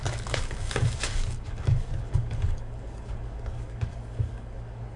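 Plastic shrink wrap crinkling and a cardboard card box rustling as the sealed box is handled and turned over in the hands, a run of short crackles mostly in the first three seconds. A steady low hum runs underneath.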